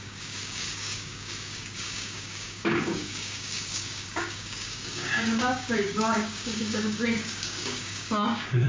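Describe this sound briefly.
Tinsel garland being handled.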